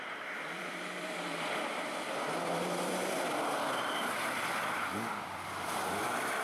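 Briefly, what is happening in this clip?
Rally car engine at full throttle as the car approaches, passes close by with a hiss of tyres on the icy gravel, and pulls away.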